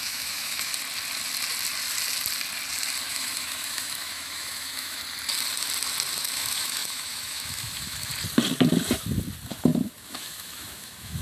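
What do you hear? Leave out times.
Chopped goat testicles, onions, dried red chillies and curry leaves sizzling in oil in a large metal pot over a wood fire. A long metal ladle scrapes and clatters against the pot as the mixture is stirred.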